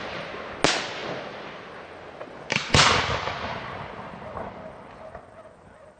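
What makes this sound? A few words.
fireworks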